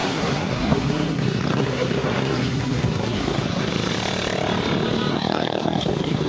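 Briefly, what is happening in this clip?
Many small motorcycle and scooter engines running together in a moving group ride, a loud steady mix of engine hum and road noise. Several bikes rev up and back down at times.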